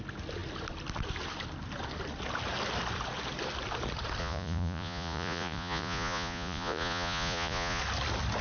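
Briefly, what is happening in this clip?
Water sloshing and splashing as a person wades through shallow water dragging a cast net loaded with mullet to shore.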